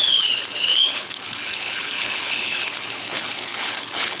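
Burn-crib fire crackling and hissing, with a brief high whistling tone that dips and rises again about a second in.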